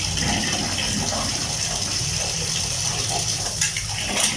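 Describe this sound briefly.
Water running steadily from a tap and splashing into a plastic basin of water as dishes are washed by hand.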